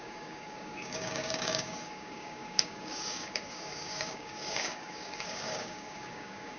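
A freshly sharpened 100-yen-shop kitchen knife slicing down through a muffin and its paper baking cup, which crinkles and rustles in short strokes as the blade works through. There is a light tap a little over two and a half seconds in, and a faint steady tone underneath throughout.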